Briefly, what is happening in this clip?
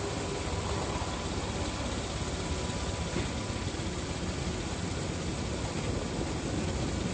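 Ride-on miniature railway locomotive, a model of a class 31, running steadily along the track, heard from the driver's seat.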